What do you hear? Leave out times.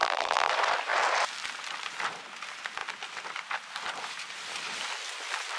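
Monsoon rain falling: a dense, steady hiss full of separate drop hits.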